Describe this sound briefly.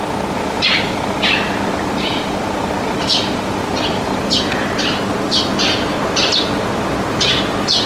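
Eurasian tree sparrow chirping.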